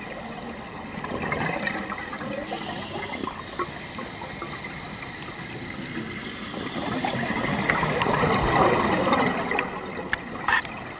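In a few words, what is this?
scuba bubbles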